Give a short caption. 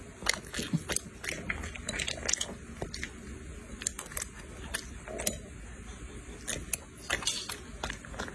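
A dog chewing and smacking on soft noodles fed from chopsticks: a run of irregular wet mouth clicks and chews.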